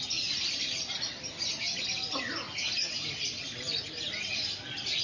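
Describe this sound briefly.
Many small caged birds chirping and twittering at once, a steady high-pitched jumble of short calls with an occasional louder sliding call.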